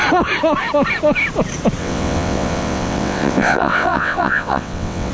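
People's voices, calling out or talking in short phrases, over a steady low rushing noise such as wind on the microphone.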